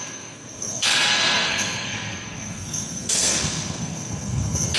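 Loud percussive crashes in a reverberant space, three of them about two seconds apart, each ringing out slowly over a faint steady high tone. A low rumble builds in the second half.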